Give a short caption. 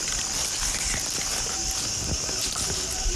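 Footsteps on a dry dirt forest trail.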